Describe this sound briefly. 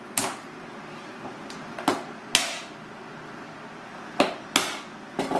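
A knife striking cooked mud crab claws on a plastic cutting board to crack the shells: about seven sharp knocks, several coming in quick pairs, over a steady kitchen hum.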